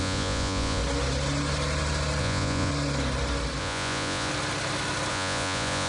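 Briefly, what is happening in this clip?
1994 Suzuki Carry kei truck's small three-cylinder engine idling steadily.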